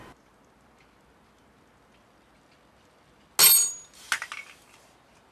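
A 3D-printed carbon-fibre PC blend test specimen snapping under load on a crane scale's hook: one sharp crack about three and a half seconds in, with the steel hooks clinking and ringing, then a few lighter clinks.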